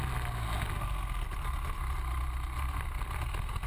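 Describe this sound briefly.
Rotax Max 125 two-stroke kart engine heard on board.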